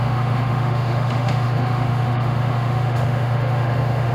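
A loud, steady low hum with an even whirring rush over it, like a motor or fan running, and a few faint ticks.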